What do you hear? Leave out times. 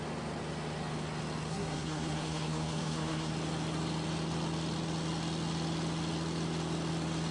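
Large truck engine running while driving: a steady, even drone.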